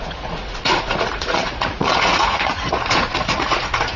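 Gift-wrapping paper being torn and crumpled as a present is unwrapped: an irregular crackling rustle that starts about a second in and continues.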